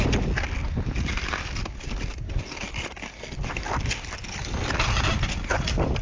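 Crampon footsteps crunching on glacier ice, irregular short crunches, over heavy wind buffeting the microphone.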